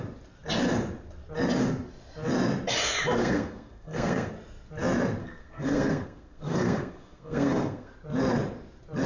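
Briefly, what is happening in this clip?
Throat-singing exercise: short guttural vocal pulses repeated in a steady rhythm.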